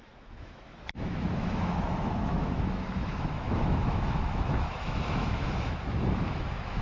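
Loud rushing wind buffeting the microphone, starting abruptly with a sharp click about half a second in after a quieter background.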